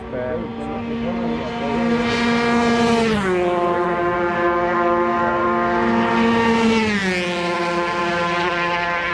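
Racing motorcycles at high revs passing close by one after another, each engine note steady and then dropping in pitch as it goes past, about two and a half seconds in and again about six and a half seconds in.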